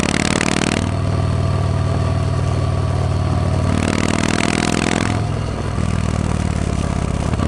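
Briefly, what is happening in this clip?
Yamaha MT-01's big air-cooled V-twin engine running under way, its revs rising and falling over and over as the bike accelerates and slows through the bends. Several stretches of rushing wind noise on the microphone come and go over the engine.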